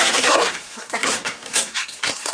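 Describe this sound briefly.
An IBC water tank being twisted round on a concrete-block plinth: its plastic pallet base scrapes and grinds over the blocks in several long, loud pushes.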